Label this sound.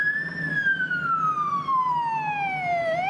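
fire engine siren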